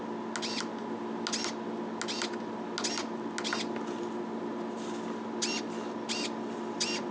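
About a dozen short clicks, several in quick pairs, from the tactile push buttons and the small hobby servo of a push-button servo controller, over a faint steady hum.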